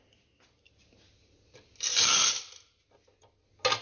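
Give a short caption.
A few brief handling sounds.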